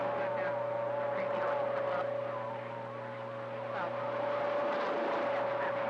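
CB radio loudspeaker receiving skip: a steady whistle tone over static hiss and hum, with faint warbling, garbled voices underneath.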